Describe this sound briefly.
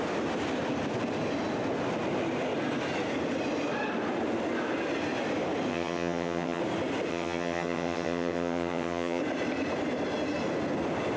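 Loaded autorack freight cars rolling past close by: a loud, steady noise of steel wheels on the rails, with faint brief high-pitched squeals now and then.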